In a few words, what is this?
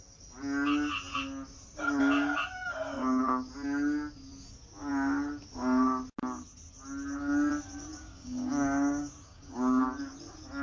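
frog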